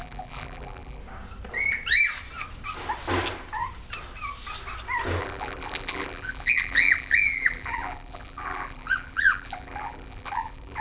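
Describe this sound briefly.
Six-week-old Cavalier King Charles Spaniel puppies whining and yipping, in clusters of short, high-pitched squeaky calls.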